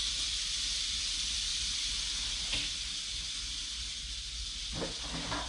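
Mexican west coast rattlesnake rattling, a steady high buzz that eases a little partway through, with a few light knocks near the end as she is hooked out of the plastic bin.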